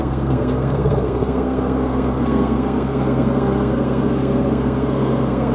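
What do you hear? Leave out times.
Renault Ceres 95X tractor's diesel engine running steadily under load while pulling a plough, heard from inside the cab, with a few light rattles.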